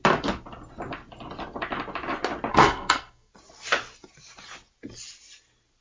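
Handling noise of a plastic board-game miniature and a large cardboard card on a table: a run of small clicks and rustles with one sharp knock about two and a half seconds in, then a few faint taps.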